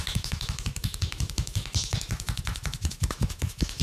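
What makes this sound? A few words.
massage slaps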